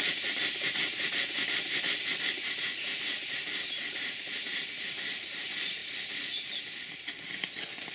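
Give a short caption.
Large model horizontal steam engine running on live steam.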